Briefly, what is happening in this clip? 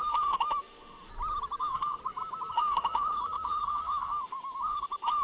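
Zebra dove (perkutut) with a big voice, singing.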